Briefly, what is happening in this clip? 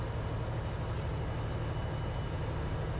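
Semi-truck's diesel engine running steadily at highway speed, heard from inside the cab as an even, deep drone.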